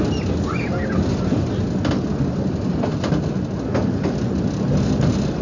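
Bangladesh Railway local passenger train running along the track, heard from its open doorway: a steady rumble with occasional sharp clicks of the wheels over rail joints.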